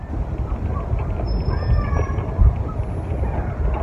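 Outdoor background noise: a steady low rumble with a few faint, short high chirps.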